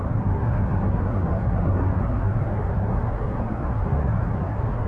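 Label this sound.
engine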